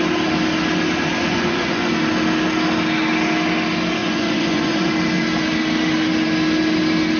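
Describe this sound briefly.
Circle sawmill's large circular blade spinning.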